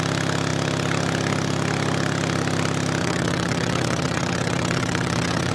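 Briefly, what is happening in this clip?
Hummel Engines 45 hp half-VW aircraft engine running steadily with its propeller turning.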